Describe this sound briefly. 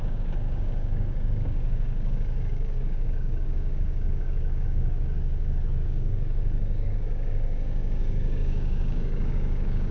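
Mercedes Actros 2548 tractor unit's diesel engine idling steadily.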